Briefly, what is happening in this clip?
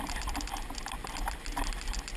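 Mountain bike rolling over a rough, muddy trail, heard from a camera mounted on the rider or bike: a constant irregular clatter of small clicks and rattles over a steady low rumble.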